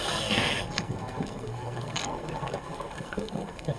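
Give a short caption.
Scuba diver breathing through a regulator underwater.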